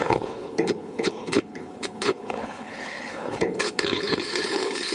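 Stick (MMA) welding arc on a steel wheelbarrow frame: a few sharp clicks and short crackles as the electrode is struck, then from about three and a half seconds in the arc holds and crackles steadily.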